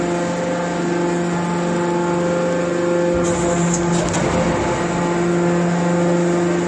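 Hydraulic scrap baler's motor and pump running with a steady pitched hum. Around the middle, low rumble and rougher noise join in as a bale of compressed steel cans is pushed out of the chamber.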